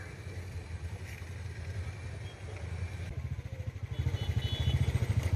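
Motorcycle engines running with a fast-pulsing low rumble, getting louder about three and a half seconds in as the bikes come closer.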